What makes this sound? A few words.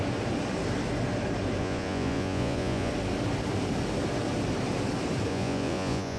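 ambient noise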